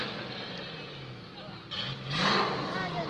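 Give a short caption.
Sports car engines revving and accelerating as cars pull away, in several loud bursts of rising and falling pitch, with people talking nearby.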